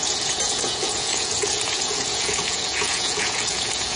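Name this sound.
frying food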